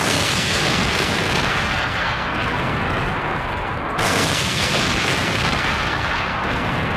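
Huge explosion blasts: a loud, continuous deep rumble of blast noise with no break, and a second blast coming in about four seconds in.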